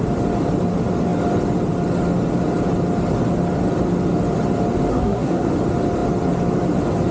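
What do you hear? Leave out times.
Twin Yamaha 250 outboard motors on a Kingfisher 3025 GFX running at a steady cruise, a constant engine hum with a held tone over a haze of noise.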